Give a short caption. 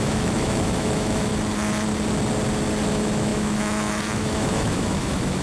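Airflow rushing over a wing-mounted camera on an electric RC plane in flight.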